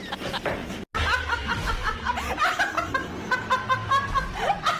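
A woman laughing hard and repeatedly, after about a second of a different clip's voice and laughter; a cut breaks the sound just after a second in, and the laughter stops abruptly near the end.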